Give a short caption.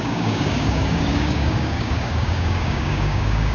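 Street traffic on wet asphalt, the tyres hissing steadily.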